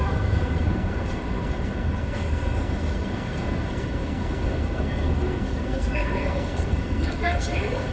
Catalpa Ave, Ridgewood, NY, USA - Catalpa Avenue
Catalpa Avenue, Ridgewood: Church bells and street sounds.